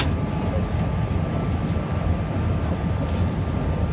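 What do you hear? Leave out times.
Airbus A321 cabin noise on approach, heard from a window seat over the wing: a steady low roar of the engines and airflow, with a thin steady whine on top and a few faint clicks.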